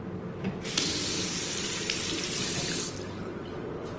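Bathroom faucet turned on, water running into a sink basin for about two seconds, then shut off abruptly.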